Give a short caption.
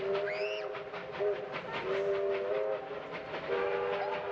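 Steam locomotive whistles sounding several notes at once in long, repeated blasts, dipping in pitch at each brief break, over the fast, even exhaust beats of steam locomotives working hard as they pull away.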